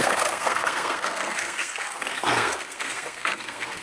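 Irregular crunching and scraping of footsteps on crusted snow and ice.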